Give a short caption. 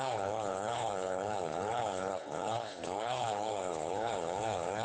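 A STIHL chainsaw runs at high revs while ripping a coconut trunk lengthwise. Its note wavers constantly under the load of the cut, with a few brief dips where the throttle eases.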